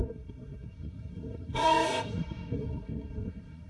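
One short blast, about half a second long, of a WDM-3D diesel locomotive's ALCO horn about two seconds in: a chord of several steady tones. Wind buffets the microphone throughout.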